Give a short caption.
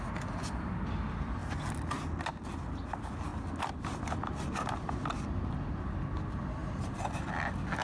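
Plastic door-trim pieces around an Opel Vectra C's inner door handle clicking and tapping as they are pried apart.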